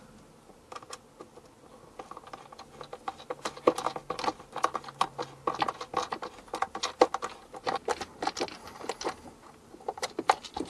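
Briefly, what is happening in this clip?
Rapid runs of sharp clicks from a ratcheting screwdriver driving screws into the plastic flush valve mount of a Dometic 310 RV toilet.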